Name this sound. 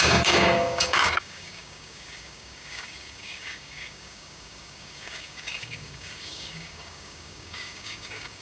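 stitching chisel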